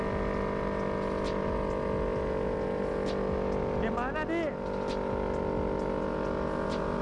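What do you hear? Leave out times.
A Yamaha RX-King's two-stroke single-cylinder engine under way.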